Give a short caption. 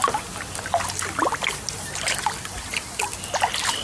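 Kayak paddle strokes: water splashing and dripping off the paddle blades at an uneven pace.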